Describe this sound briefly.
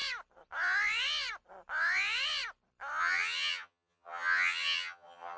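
Screaming hairy armadillo (piche llorón) crying.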